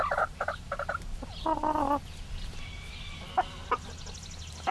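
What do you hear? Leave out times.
Chickens clucking, with a rooster crowing in loud, drawn-out calls among them.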